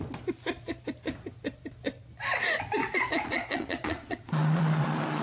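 A person giggling in quick repeated bursts, with a louder laugh about two and a half seconds in. Shortly before the end it cuts to a steady background hiss with a low hum.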